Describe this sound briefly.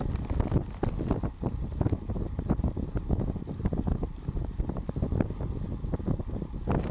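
Wind buffeting the microphone of a bike-mounted GoPro while a road bike rolls along a paved path, with steady tyre noise and many small knocks and rattles from the rough asphalt.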